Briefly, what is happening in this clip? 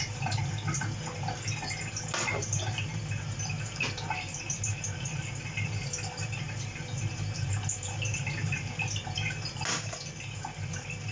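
Meat cleaver cutting king bolete mushroom on a plastic cutting board.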